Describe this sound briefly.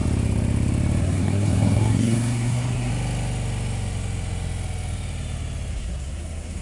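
Touring motorcycle engine heard from the rider's seat, pulling along a climbing mountain road.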